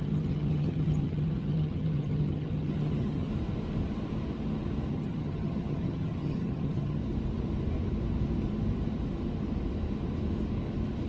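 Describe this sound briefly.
Cabin noise of an Airbus A320-214 taxiing, with its CFM56-5B engines at idle.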